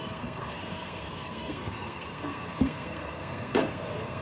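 Steady whirring hum of a machine, with a light knock near the middle and a sharp knock near the end as the rolling pin is set down on the steel worktable.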